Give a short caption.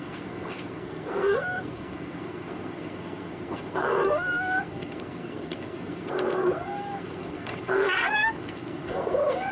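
A domestic tabby cat meowing over and over.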